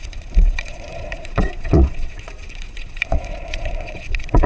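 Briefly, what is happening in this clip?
Underwater sound of a diver moving with a speargun.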